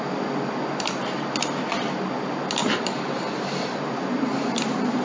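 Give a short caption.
A handful of short, scattered computer mouse clicks over faint steady microphone hiss.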